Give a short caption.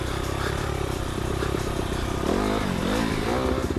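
Honda CRF250RX's 250 cc single-cylinder four-stroke engine running under way, its revs rising and falling several times as the throttle is worked.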